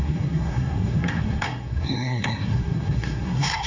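A steady low hum with a few light clicks and knocks of kitchen utensils against cookware. A brief high tone sounds about two seconds in.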